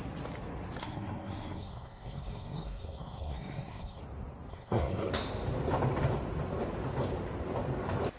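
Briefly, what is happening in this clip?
Night insects such as crickets chirping in a steady high trill.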